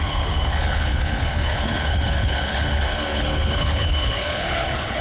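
Electric scale RC helicopter (Flywing-controlled MD 500) in flight: the steady whine of its motor and rotor, its pitch wavering slightly, over a low rumble of wind on the microphone.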